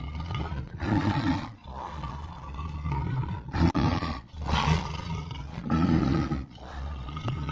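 Lion roaring again and again, deep roars one every second or two.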